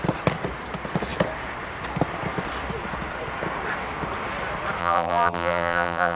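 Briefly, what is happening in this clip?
A show-jumping horse's hooves cantering on a sand arena: a running series of uneven thuds as it takes the jumps.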